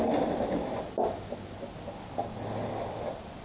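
Fiberglass aircraft nose bowl sections being handled by hand: faint rubbing and shifting, with one sharp knock a little over half a second in.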